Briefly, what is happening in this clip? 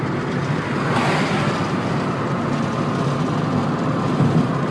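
Steady road noise inside a moving car: engine and tyres humming.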